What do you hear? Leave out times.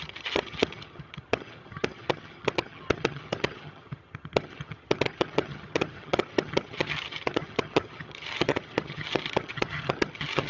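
A 100-shot, 2 cm bore fireworks cake (Enigma "Dubai") firing. A few single shots come first.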